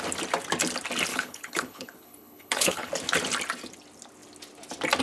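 Hands washing cut mango pieces in a plastic bowl of water in a steel sink: water splashing and sloshing and the pieces knocking about as they are rubbed, in three bouts.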